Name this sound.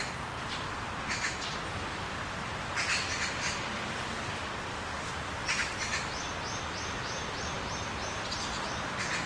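bird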